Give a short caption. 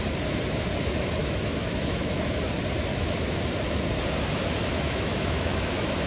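Mountain river in flood, swollen by heavy rain and churning over boulders: a steady, loud, deep rush of water.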